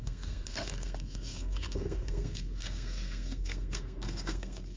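Clear plastic card sleeve and rigid top loader rustling and scraping in the hands as a trading card is slid into them, a run of irregular short scratchy rustles.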